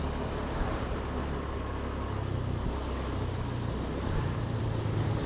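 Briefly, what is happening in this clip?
Motor scooter engine running with road noise while riding.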